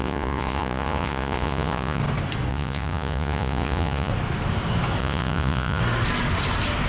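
Road traffic: a steady low rumble of passing vehicles, with a few sharp clicks, most of them near the end.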